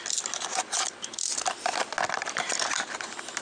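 Small cardboard blind box being cut open with a metal blade and handled: a run of irregular sharp clicks and scrapes.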